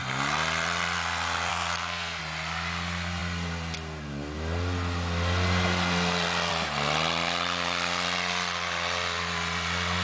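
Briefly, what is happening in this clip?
Polaris RZR side-by-side's engine running through a series of muddy whoops, its note dipping and climbing again and again as the throttle comes off and back on over each bump.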